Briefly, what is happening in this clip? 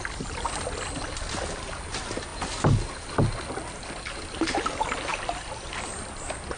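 Wooden canoe under way.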